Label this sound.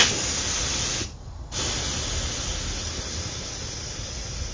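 compressed air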